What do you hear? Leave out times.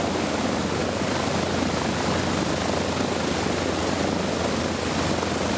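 Wright R-3350 radial piston engines of a Lockheed Super Constellation running steadily on the ground, a loud unbroken propeller drone with a constant low hum. Three engines are turning; the number four engine is shut down because not enough fuel could be got to it to keep it running.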